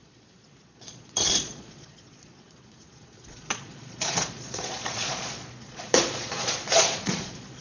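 Miniature pot of beef broth simmering over a tiny burner: irregular bubbling pops and crackles, the loudest about a second in and a busier stretch in the second half.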